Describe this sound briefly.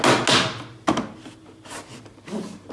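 Cover on the back of a Samsung QLED TV being hooked into place and pressed shut: a few knocks and clicks of the cover against the back panel.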